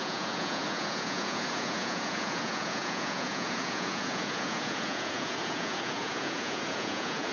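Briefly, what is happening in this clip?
Fast mountain river tumbling over rocks.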